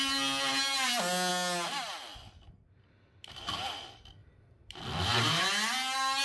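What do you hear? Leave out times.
Oscillating multi-tool cutting drywall around an outlet box.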